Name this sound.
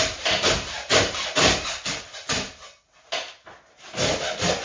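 hacksaw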